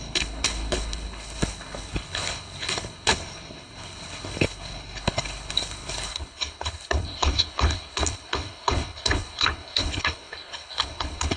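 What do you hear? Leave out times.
A large knife chops the skin off a green papaya on a wooden chopping block in short downward strokes, each a sharp knock.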